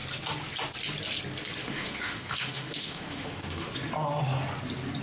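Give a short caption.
Water from a tap splashing into a sink as hands scoop it onto a face, in many irregular splashes.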